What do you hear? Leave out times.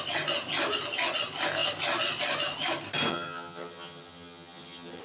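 A steel spatula scrapes and stirs a thick spice paste around a steel wok, metal rasping on metal in quick repeated strokes. The masala is being fried down until the oil separates.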